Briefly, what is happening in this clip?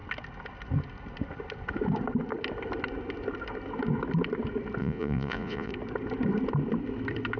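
Underwater sound around a submerged camera: a steady murmur of moving water with a faint hum, broken throughout by many scattered sharp clicks and crackles.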